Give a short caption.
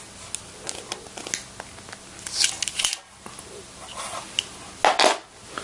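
Coax compression crimping tool closing on an RG6 F-connector: small clicks and rattles of handling, a sharp click.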